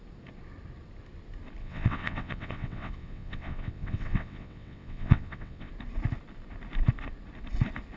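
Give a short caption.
Footsteps through dry leaves and undergrowth.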